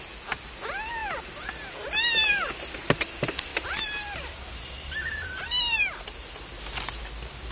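A 25-day-old kitten mewing repeatedly, about six short high-pitched mews that rise and fall, with a light knock about two and a half seconds in.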